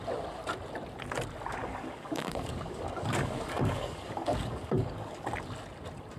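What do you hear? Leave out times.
Water sloshing against a small fishing boat, with irregular knocks and clatter on the hull.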